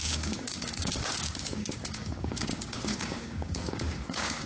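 Consumer fireworks going off: a ground fountain spraying sparks and a rapid, continuous stream of sharp pops and crackles.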